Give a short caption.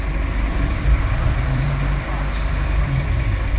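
Engines of heavy utility trucks running at a roadside worksite: a steady low rumble.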